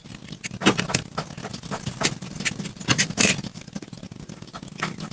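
Scattered small wooden clicks and taps from a thin bamboo stick being cut with a craft knife and handled against a popsicle-stick frame, the sharpest click about three and a half seconds in.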